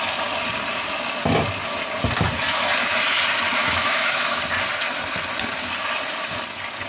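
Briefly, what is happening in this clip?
Butternut squash and tuna curry sizzling and bubbling steadily in a pan as a wooden spatula stirs it.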